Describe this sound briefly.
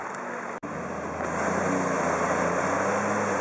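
Jeep Wrangler engine revving up and down as it churns through a deep, water-filled mud trench, with water and mud splashing loudly.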